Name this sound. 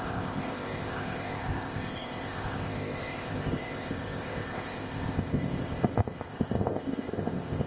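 bridge machinery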